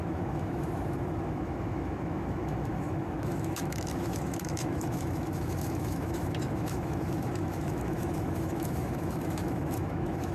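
Steady roar of a jet airliner's cabin in flight. From about three and a half seconds in, the aluminium foil lid of an in-flight meal tray crinkles as it is peeled back.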